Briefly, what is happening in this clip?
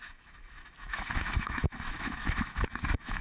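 Rattling and knocking of a GoPro camera loose in a dog's harness as the dog moves about, over rumbling wind and rubbing noise on the camera's microphone. The knocks come in three busy spells with quieter stretches between.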